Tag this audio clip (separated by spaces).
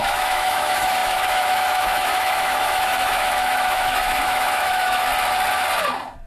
winch electric actuator